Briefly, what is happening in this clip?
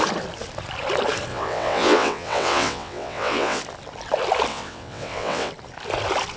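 River water trickling.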